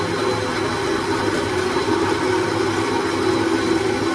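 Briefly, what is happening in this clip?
Electric mixer grinder running steadily with a steel jar on its motor base.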